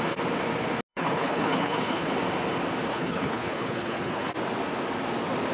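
Hydraulic scrap metal baler running: a loud, steady mechanical noise from the machine's hydraulic drive, cutting out for an instant about half a second in.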